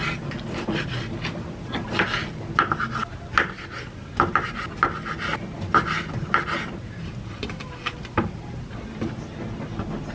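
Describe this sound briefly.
Close-up kitchen handling sounds: salad greens lifted out of a plastic salad-spinner basket and set on a ceramic plate with cherry tomatoes and grapes. The greens rustle among many light taps and knocks of plastic and dishware.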